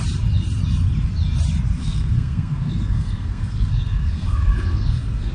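Outdoor background noise: a steady low rumble with faint, short high-pitched chirps recurring throughout.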